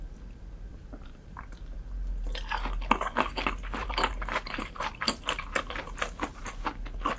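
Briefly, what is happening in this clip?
Close-miked chewing of raw herring, many quick wet clicks and crunches in a steady run.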